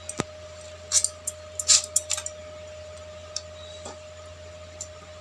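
Knife cutting and paring raw green mangoes: scattered light clicks and scrapes of the blade, bunched in the first half, over a steady faint hum.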